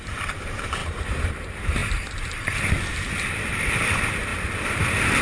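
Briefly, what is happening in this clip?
Wind rushing over a GoPro microphone on a speedflying pilot in fast flight, growing steadily louder as speed builds.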